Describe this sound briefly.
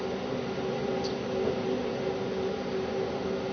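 Steady mechanical hum with a constant tone, like an appliance or fan running, and a few faint ticks.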